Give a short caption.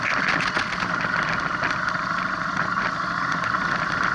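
BMW R1200GS boxer-twin engine running steadily as the motorcycle rolls downhill on a rocky dirt track, with scattered knocks and rattles from the bike over stones and ruts.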